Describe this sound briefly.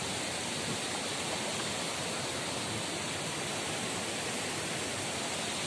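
Steady rushing of a waterfall, an even wash of falling water with no breaks.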